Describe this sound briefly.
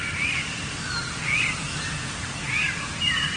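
Dawn chorus of Australian birds: many overlapping whistles and chirps, among them the varied whistles of noisy miners and the calls of Australian magpies.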